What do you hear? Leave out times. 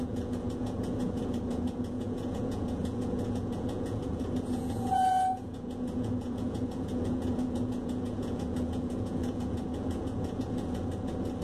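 ET22 electric locomotive underway, heard from its cab: a steady rumble and hum from the running locomotive and wheels on the track.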